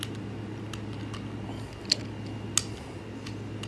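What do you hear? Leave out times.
Scattered sharp clicks and clacks of wooden toy railway trucks and track, over a steady low hum.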